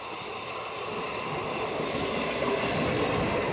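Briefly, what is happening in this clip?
Trenitalia regional passenger train running past on the rails.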